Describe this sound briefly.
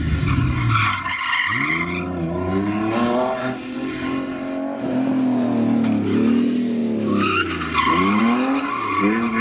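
BMW 320i E30's straight-six engine revving hard and dropping back repeatedly as the car is drifted through hairpins, with tyres skidding and squealing on the tarmac.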